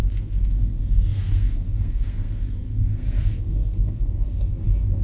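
Low, steady rumble of a car driving slowly, heard from inside the cabin: engine and tyre noise, with two brief hissing swells about one and a half and three and a half seconds in.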